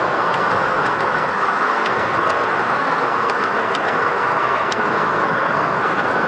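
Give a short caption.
Gauge 0 model trains running on the layout's track, their wheels clattering over the rails, within a steady, even din from the exhibition hall.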